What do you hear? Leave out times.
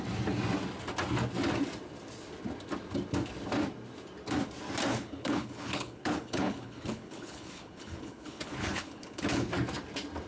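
Plastic rear cabinet of a small CRT television being worked and pressed onto its front bezel: a run of hollow plastic knocks, scrapes and clicks.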